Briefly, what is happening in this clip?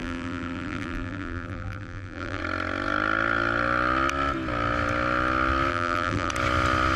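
Yamaha 125 dirt bike engine under way.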